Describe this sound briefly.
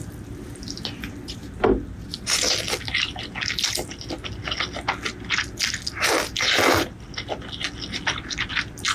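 Wooden chopsticks and spoon mixing and lifting rice noodles in pork noodle soup broth. Wet squelching and dripping, with light clicks of the utensils against the plate.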